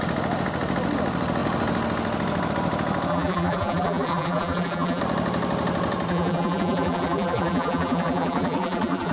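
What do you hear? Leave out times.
Small vintage diesel tractor engine running under load with a fast, steady chugging beat, as in a tractor pull.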